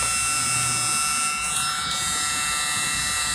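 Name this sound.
electric motor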